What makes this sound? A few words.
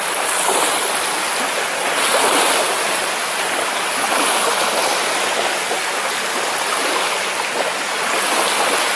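waves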